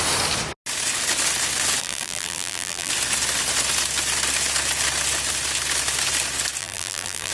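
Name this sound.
rain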